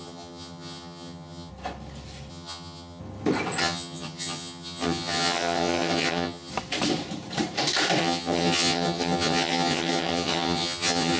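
A long vinyl siding panel being handled: the thin plastic flexes, rattles and scrapes against the saw table's aluminum rails in irregular clatters from about three seconds in, after a quieter start.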